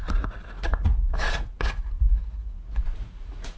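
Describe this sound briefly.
Handling noises from a hard-shell drone carry case and the drone inside it: irregular thunks, clicks and rubbing as the case is opened and the folded drone is taken out.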